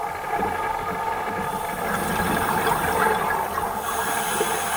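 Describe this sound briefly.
Scuba diver breathing through a regulator underwater.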